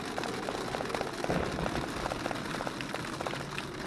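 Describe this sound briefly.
Storm rain pelting the Jeep Wrangler JKU's roof and windshield in a dense, steady crackle, heard from inside the cabin over the running engine and the windshield wiper.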